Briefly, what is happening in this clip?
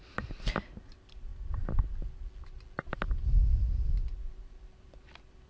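Computer mouse clicking.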